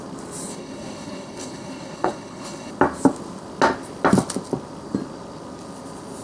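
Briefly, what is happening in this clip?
A wooden rolling pin handled on a paper-covered tabletop: a soft rustle of paper and hands.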